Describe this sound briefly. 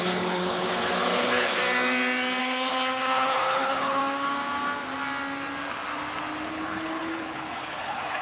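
Sport motorcycle engines running hard through a corner.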